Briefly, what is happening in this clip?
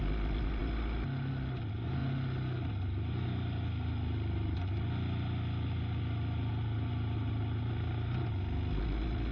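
Motorcycle engine running at road speed under steady wind rush.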